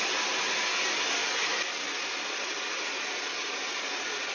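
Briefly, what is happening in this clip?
GUGUG high-speed hair dryer (11,000 RPM motor) running steadily, a rush of blown air while it dries hair.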